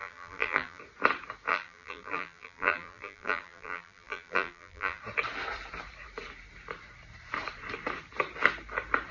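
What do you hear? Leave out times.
Close-up crunching and chewing of a pressed powder brick in the mouth.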